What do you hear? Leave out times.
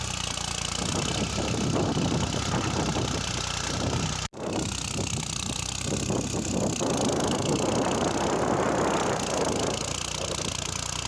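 New Holland 3630 tractor's three-cylinder diesel engine running under load as the tractor climbs a steep earth mound with its front wheels reared off the ground, the engine note swelling and easing in surges.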